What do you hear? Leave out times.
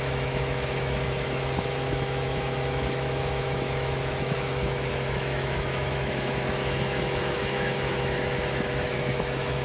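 Outboard motor of a small boat running steadily while under way, holding one constant pitch.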